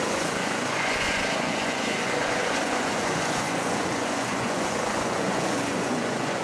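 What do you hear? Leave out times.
Eurocopter EC135 helicopter taking off.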